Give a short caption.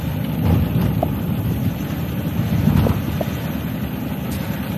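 Car driving on rain-wet city streets: a steady low rumble of road and engine, with a few short, louder knocks and rattles now and then.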